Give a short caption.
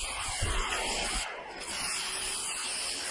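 Water jet from a Ryobi 1600 psi electric pressure washer with a turbo nozzle hissing steadily against asphalt roof shingles, blasting off moss. A steady low hum runs underneath.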